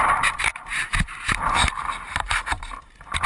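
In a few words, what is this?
paintball marker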